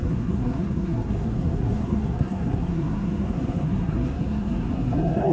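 Dubai Metro train running steadily, heard from inside the car as it pulls out of the station, with a faint rising whine as it picks up speed. Near the end a stepped chime sounds, the signal before the next-station announcement.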